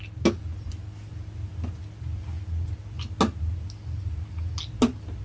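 Handling of a round can of dipping tobacco: three sharp clicks, a second or more apart, with a few fainter ticks between, over a steady low hum.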